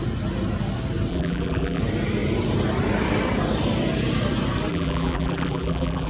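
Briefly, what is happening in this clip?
Steady outdoor traffic noise.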